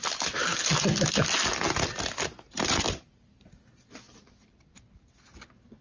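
Hockey card pack wrapper torn open and crinkled by hand for about two and a half seconds, with one more short rustle about three seconds in. After that only faint handling of the cards.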